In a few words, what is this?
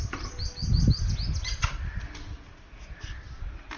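robin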